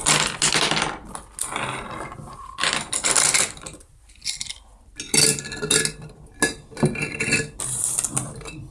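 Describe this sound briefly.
Coloured pencils clattering against each other as a handful is taken from their packet and sorted into desk pen holders, with rustling of the packet. It comes as irregular bursts of clicks and rustles.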